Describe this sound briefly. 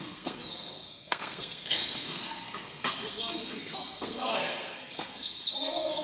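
Badminton racket strikes on a shuttlecock during doubles play: short sharp hits come irregularly throughout, echoing in a large hall, with voices of people talking in the background.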